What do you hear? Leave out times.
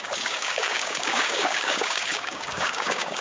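Splashing and sloshing in shallow stream water as a hooked brown trout is brought to the landing net. It is an irregular run of many small splashes.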